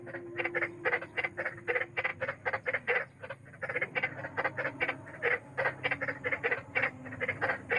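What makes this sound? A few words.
frog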